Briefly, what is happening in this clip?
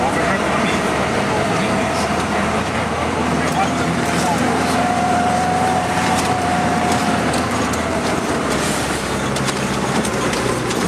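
Lada Niva running along a dirt road, heard from inside the cabin.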